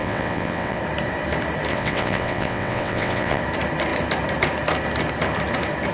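Hand screwdriver turning a small screw into the plastic reflector panel of a Ubiquiti LiteBeam AC Gen2 dish: a run of small, irregular clicks and ticks, densest in the middle, over a steady background hum.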